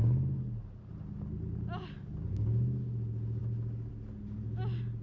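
Chevy Silverado Z71 pickup's engine revving up and down several times as the truck, stuck in deep snow, tries to drive out onto MaxTrax traction boards under its wheels.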